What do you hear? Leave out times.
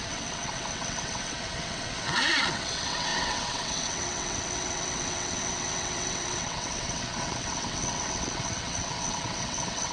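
Small stepper motors of a homemade mini CNC laser engraver whining in short runs as they move the laser over the plate, over a steady hiss.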